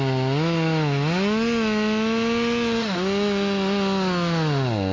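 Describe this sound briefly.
Gas chainsaw running at full throttle while cutting through a tree trunk.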